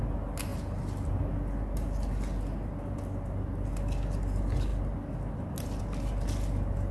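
Fresh arugula (gergir) being sorted by hand in a plastic bowl: irregular crisp snaps as stems are pinched off, with the rustle of leaves. A steady low hum runs underneath.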